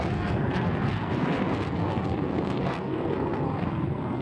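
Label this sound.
aircraft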